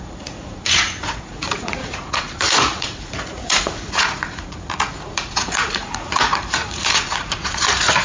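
Plastic blister pack and cardboard backing of a Hot Wheels car being pried and torn open by hand: an irregular run of sharp crackles and clicks that starts about a second in.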